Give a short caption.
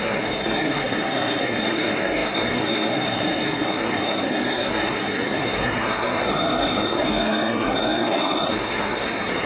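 A 100L vacuum emulsifying mixer running steadily with its tank under vacuum: a continuous machine drone with a constant high whine over it.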